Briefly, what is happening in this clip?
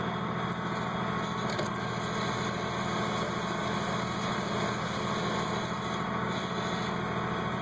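Kubota B1700 compact tractor's three-cylinder diesel engine running steadily as the tractor pushes snow.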